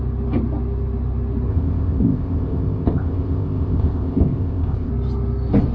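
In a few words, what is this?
boat cabin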